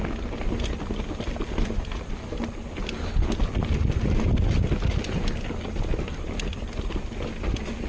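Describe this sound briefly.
Mountain bike descending a dirt singletrack: tyres rolling on dirt, with irregular knocks and rattles from the bike going over bumps and roots, and wind rushing over the microphone.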